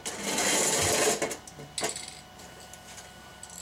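Aerosol spray paint can in use: a loud, dense burst lasting about a second, followed by a sharp click about two seconds in.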